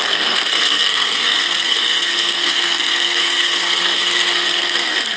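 Countertop blender motor running steadily at full speed, churning banana, tomato juice and dog food into a purée, then switched off about four and a half seconds in and spinning down.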